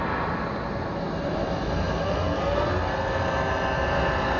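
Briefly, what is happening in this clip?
Industrial KUKA robot arms running, their drive motors whining in pitch glides that rise and fall over a steady rumble.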